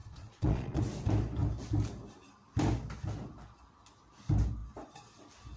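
Wooden rolling pin rolling out yeast dough on a floured stainless-steel counter, with several sudden knocks of the pin on the metal, the loudest a little after two and a half seconds in.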